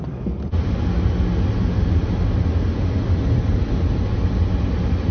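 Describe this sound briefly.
Car interior noise while driving, a steady road and engine hum.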